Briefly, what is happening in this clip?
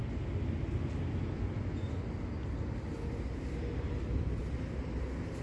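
A steady low rumble of vehicle traffic.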